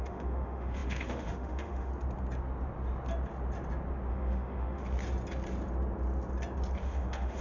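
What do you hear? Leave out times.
Blue jays pecking and cracking peanuts at a feeder bowl: irregular sharp clicks and cracks, in clusters.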